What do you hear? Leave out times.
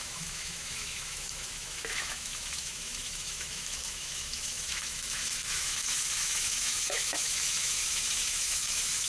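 Raw ground meat sizzling in hot oil with onion and garlic in a nonstick frying pan.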